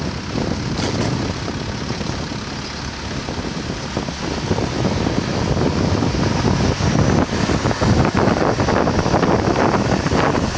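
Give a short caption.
A boat's engine running while the boat is under way, with wind buffeting the microphone.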